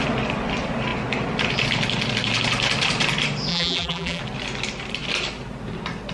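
Quick, dense crackling clicks of crunchy chips being bitten and chewed, mixed with the crinkle of a plastic sachet being shaken out, with a few louder crackles scattered through.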